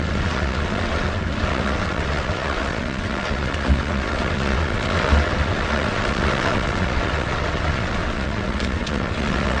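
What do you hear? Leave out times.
A car's engine and tyres make a steady low rumble, heard from inside the moving car's cabin, with a faint steady hum and a few light knocks.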